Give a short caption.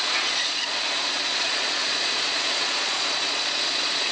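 CNC band saw running and cutting stacked wooden blocks into spoon blanks, with a steady high whine over the noise of the blade in the wood. Scattered clicks and knocks come as the clamps move the stacks and cut pieces drop.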